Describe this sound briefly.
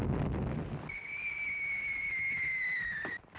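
Artillery shells whistling in, each whistle falling in pitch and cut off by a shell burst: three in a row.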